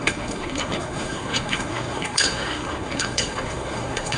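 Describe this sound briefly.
Spoons and chopsticks lightly clinking against ceramic bowls and plates as people eat: a scattering of small, irregular clicks.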